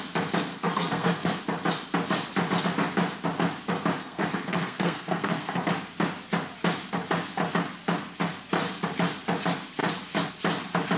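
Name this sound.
drum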